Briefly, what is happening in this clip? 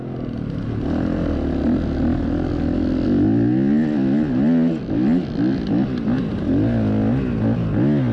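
Dirt bike engine running hard off-road, its revs rising and falling constantly as it is ridden, with a few brief drops off the throttle.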